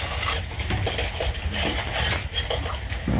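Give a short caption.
Light, scattered clinks and scrapes of a utensil against a metal cooking pot as rice is served out onto a platter.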